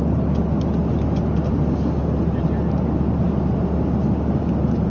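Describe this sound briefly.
Steady jet airliner cabin noise in flight: the even, low drone of engines and rushing air inside a Boeing 737 cabin.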